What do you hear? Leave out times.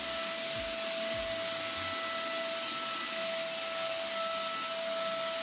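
Handheld electric disinfectant fogger running steadily, its motor giving a constant whine over the hiss of the spray mist.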